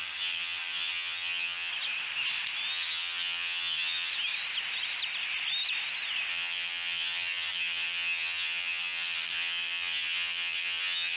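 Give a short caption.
Bald eaglet chicks peeping while being fed: quick runs of short, high, rising chirps, over a steady high hiss.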